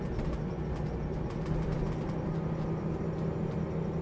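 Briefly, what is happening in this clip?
Diesel engine and running gear of a single-deck city bus heard from inside the passenger saloon while it drives.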